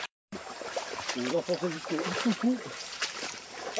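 Feet wading and splashing through shallow creek water, with scattered splashes. There is a brief cut to silence just after the start, and voices talk in the background.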